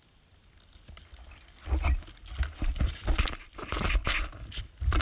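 Sheep nosing and jostling right against a ground-level camera as they feed on grain around it: a string of close knocks, bumps and rustles on the camera, starting about one and a half seconds in and loudest about three seconds in.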